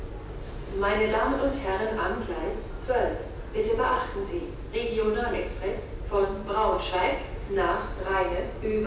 hannover, hbf, gleis 12 ansage - hannover, hbf, gleis 11 ansage
auf den gleisen am frühen abend, eine zugansage
soundmap d:
social ambiences, topographic field recordings
hauptbahnhof, gleis